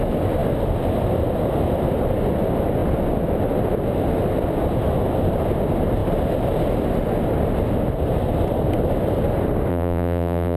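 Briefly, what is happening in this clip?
Steady rush of airflow over a camera mounted on a hang glider's wing in flight: loud, even wind noise on the microphone that holds unchanged throughout.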